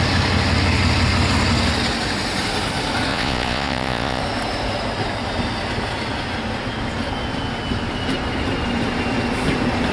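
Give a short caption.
A mainline diesel locomotive hauling passenger coaches passes close by, with a steady rumble and a thin high whine that falls slowly in pitch.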